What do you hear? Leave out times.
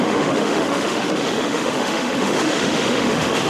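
Empty intermodal freight cars rolling past close by: a steady rumble of steel wheels on rail with clickety-clack over the joints and a few sharper clicks.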